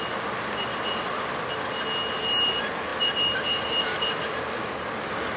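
Three-rail O scale model train rolling along FasTrack with a steady rumble of wheels and track. A high squeak from one car comes and goes; it most likely just needs a little lube.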